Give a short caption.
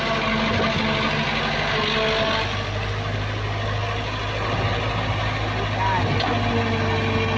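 Kobelco SK03 excavator's diesel engine running steadily while the machine digs and swings soil.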